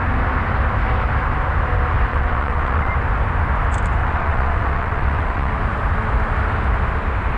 Weetfeld, Hamm, Germany - Zur Gruenen Aue 2
shortly before reaching the motorway bridge, I pause at what looks like some building site into the wetlands..., take some photographs…
kurz vor der Autobahnbrücke, eine Art Baustelle in das Feuchtgebiet hinein…, ich verweile, mache ein paar Aufnahmen…
Before due to meet some representatives of an environmental activist organization in Weetfeld, I’m out exploring the terrain, listening, taking some pictures…
Ein paar Tage vor einem Treffen mit Vertretern der “Bürgergemeinschaft gegen die Zerstörung der Weetfelder Landschaft”, fahre ich raus, erkunde etwas das Terrain, höre zu, mache ein paar Fotos…
“Citisen Association Against the Destruction of the Environment”
(Bürgergemeinschaft gegen die Zerstörung der Weetfelder Landschaft)